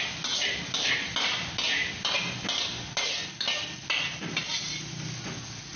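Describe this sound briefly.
Food sizzling in a wok with a steady hiss.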